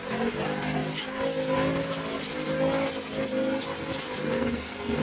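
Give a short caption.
Petrol brush cutter engine running steadily at high revs, its pitch wavering slightly as it cuts through grass and weeds.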